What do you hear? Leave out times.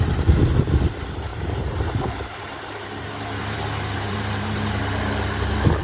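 Fujibin electric pedestal fan running.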